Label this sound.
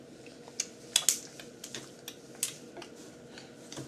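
crawling baby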